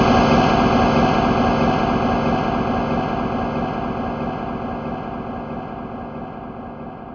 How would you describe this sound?
Sound effects > Other
the voice of hell
this is what you hear when you enter hell.
abyss, voice